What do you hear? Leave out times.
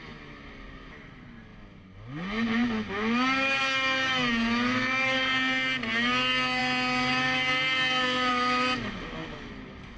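Ski-Doo 600 two-stroke snowmobile engine under throttle.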